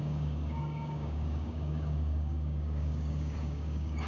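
Loud, steady low hum of a large engine running, with a brief hiss about four seconds in.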